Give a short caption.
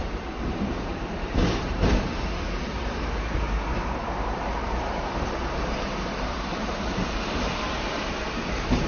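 Hong Kong double-decker electric tram running along its tracks, heard from on board.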